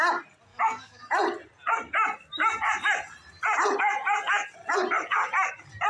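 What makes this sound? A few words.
dog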